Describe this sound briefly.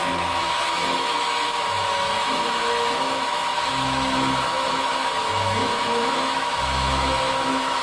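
Drill press running a small abrasive wheel, with a steady grinding hiss as a metal plate from an old level is held against it to clean off rust.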